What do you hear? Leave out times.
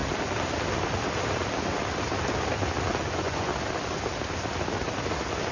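Steady tropical rain falling on forest leaves and a dirt track.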